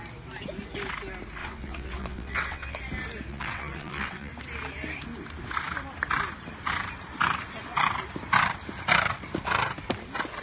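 Horse cantering on a sand arena, its strides a rhythmic beat of about two a second that grows louder in the second half as it comes nearer, over a steady low rumble.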